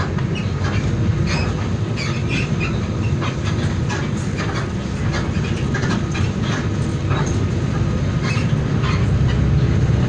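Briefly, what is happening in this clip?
Steady rumble of a moving vehicle heard from inside the cabin, with frequent small rattles and clicks throughout.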